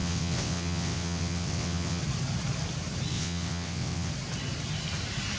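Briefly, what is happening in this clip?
Steady outdoor background noise: a low rumble under an even hiss.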